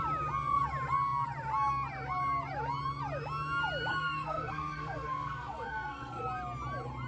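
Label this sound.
siren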